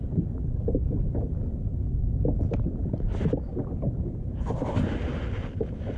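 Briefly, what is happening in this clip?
Wind rumbling on the camera microphone, with scattered clicks and rustles of fishing tackle being handled. There is a louder rustle late on.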